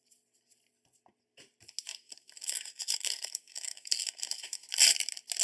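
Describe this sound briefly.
Wrapping of a sealed trading-card box being torn open and crinkled.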